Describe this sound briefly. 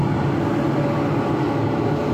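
MRT subway train running through a tunnel, heard from inside the front car.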